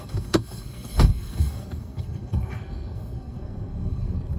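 Car cabin noise: an engine and road rumble heard from inside the car as it gets moving on a snowy road, building gradually in level. Two short thumps come in the first second and a half.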